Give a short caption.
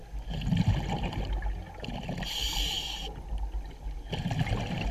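Scuba diver breathing through an open-circuit regulator, heard underwater: a short hiss from the regulator on each inhale.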